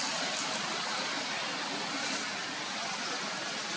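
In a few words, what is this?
ambient noise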